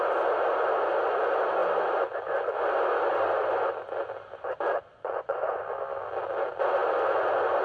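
FM amateur radio receiver tuned to the ISS downlink on 437.800 MHz, giving an open-squelch static hiss. The hiss thins and flickers out for a few moments in the middle, as a weak signal from the space station briefly quiets it.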